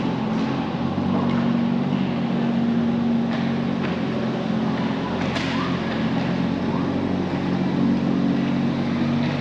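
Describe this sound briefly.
Steady low mechanical hum made of several layered tones, with a noisy wash over it and scattered short scraping hisses.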